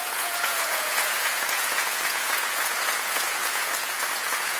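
Audience applauding steadily after a speech: many hands clapping at once in a dense, even wash.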